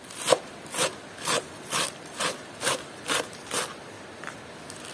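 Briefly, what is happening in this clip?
Knife chopping vegetables on a cutting board.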